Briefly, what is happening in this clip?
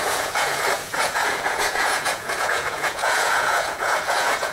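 Several five-week-old golden retriever puppies crunching and chewing dry kibble from plastic bowls: a dense, unbroken clatter of small crunches from many mouths at once.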